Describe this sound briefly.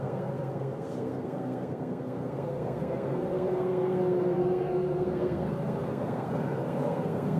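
Mercedes-Benz O405GN2 articulated bus heard from on board while driving.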